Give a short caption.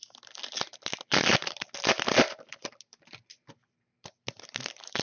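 Foil-wrapped Topps Finest football card packs being handled, crinkled and torn open by hand, in irregular bursts of crackling with short pauses between them.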